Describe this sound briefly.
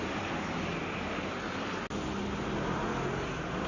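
Street traffic: scooters and cars running and passing, a steady mix of engine and road noise.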